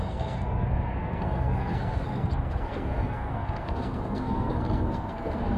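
Spinning reel being cranked to bring in a small hooked redfish, over a steady rumble of wind on the microphone.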